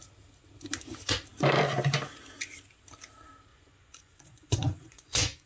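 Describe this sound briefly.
Plastic shrink-wrap on a cardboard card box crackling and snapping as it is slit open along the edge: a few sharp clicks and short crinkles.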